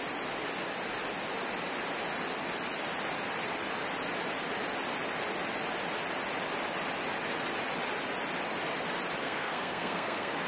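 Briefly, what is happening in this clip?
Heavy tropical downpour falling steadily on a wet paved street: a dense, even hiss that neither builds nor eases.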